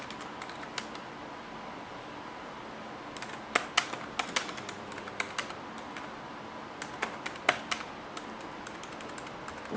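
Keys of an Alcatroz Xplorer Dock 2 Bluetooth keyboard clicking as someone types, in uneven runs of quick keystrokes with short pauses between them. The keys have a distinct metallic sound, firmer than a membrane keyboard but not mechanical switches.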